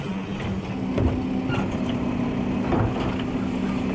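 Automated side-loader garbage truck's engine and hydraulics running steadily while the lifting arm lowers and releases an emptied wheeled cart. A second steady hum joins about a second in, and there are sharp knocks about a second in and around three seconds in as the cart bumps on its way down.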